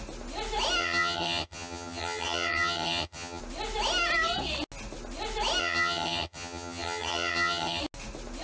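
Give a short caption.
A young boy saying "meow" in imitation of a cat.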